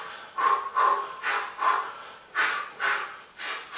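A man's short, forceful exhalations, about two to three a second, each one timed to a shadowboxing punch, elbow strike or uppercut during a high-intensity workout.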